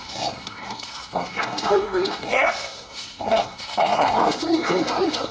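Two Fila Brasileiro puppies play-fighting, with short barks and yips and a rising yelp about two seconds in, over a steady crackle of dry leaves trampled underfoot.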